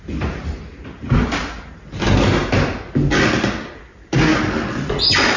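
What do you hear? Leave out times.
Footsteps in slide sandals on carpet over a damaged subfloor: about five slow steps, each drawing a noise from the floor.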